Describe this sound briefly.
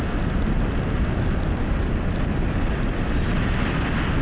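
Wind rushing over an action camera's microphone as a tandem paraglider flies: a loud, steady low rumble of airflow.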